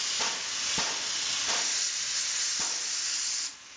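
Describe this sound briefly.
LV-class 2-10-2 steam locomotive hissing steam.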